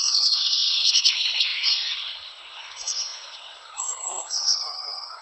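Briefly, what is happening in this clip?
Birds singing.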